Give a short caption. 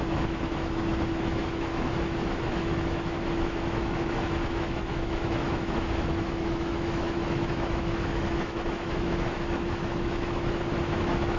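2020 Yamaha YZF-R6 sport bike running at a steady speed, its inline-four holding one even pitch without revving, under a loud steady rush of wind on the helmet-mounted microphone.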